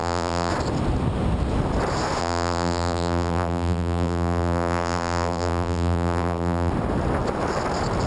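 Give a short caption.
Wind rushing over the onboard camera of a Skywalker FPV plane in flight, mixed with the steady drone of its electric motor and propeller.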